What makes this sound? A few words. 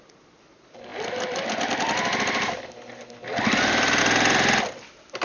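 sewing machine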